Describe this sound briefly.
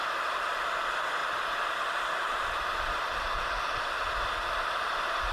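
Electric heat gun with a plastic-welding tip blowing steadily, a constant hiss of hot air as it heats the HDPE seam and filler rod before they melt.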